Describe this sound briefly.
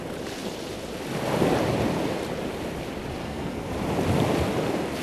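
Sea waves breaking and washing ashore.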